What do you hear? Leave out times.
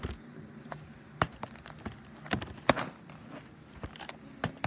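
Handling noise from a phone being moved about: about a dozen irregular clicks and knocks, over a low steady hum.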